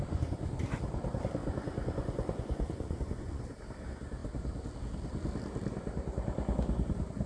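Helicopter flying over, its rotor beating in a fast, steady thump that fades as it moves off, then picks up a little near the end.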